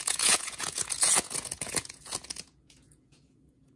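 Foil wrapper of a Panini Chronicles football card pack being torn open by hand: rapid tearing and crinkling that stops about two and a half seconds in.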